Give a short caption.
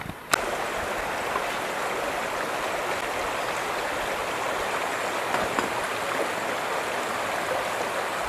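Shallow creek flowing over stones, a steady rushing babble of water.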